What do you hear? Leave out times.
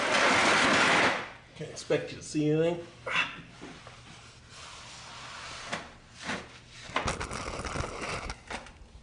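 Metal hand tools clinking and tapping together: a socket, extension and wrench being sorted out and handled.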